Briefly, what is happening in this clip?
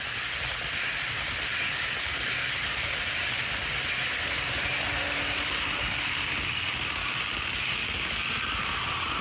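HO-scale model train running past: the rumble of metal wheels on the rails grows louder, holds.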